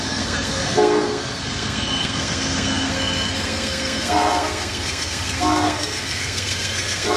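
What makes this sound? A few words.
train horn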